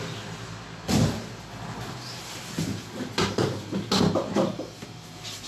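Hard plastic carry case being handled and opened: a single knock about a second in, then a quick run of sharp plastic clacks as the front latches snap open and the lid is lifted.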